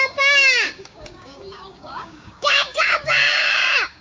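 Children's loud wordless vocalising: a high shout that falls in pitch over about a second, then near the end two short yells and a longer harsh scream.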